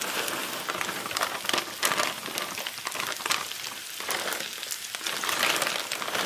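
Frozen white corn kernels pouring from a bag into a hot cast iron skillet of onions frying in bacon grease and butter: a pattering of many small ticks over a steady sizzle.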